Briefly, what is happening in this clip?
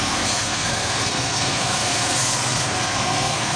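Steady machine noise and hiss of a hinge punching production line running, with a faint steady whine and no distinct punch strokes standing out.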